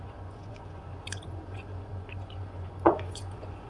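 Dal curry poured from a small stainless-steel bowl onto rice and worked in by hand, with soft wet squishing and small clicks over a low steady hum. About three seconds in comes one short, loud clunk as the steel bowl is set down on the wooden table.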